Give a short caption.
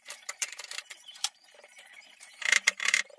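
Chisel work on a wooden board held in a bench vise.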